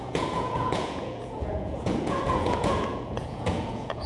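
Repeated thuds and taps of boxers sparring in a ring: gloved punches landing and feet moving on the canvas, over gym chatter.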